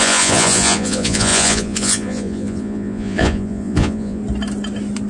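Rustling and scraping as frosting is spread with a spatula over bars in a foil-lined pan: a rustle for the first couple of seconds, then two light knocks.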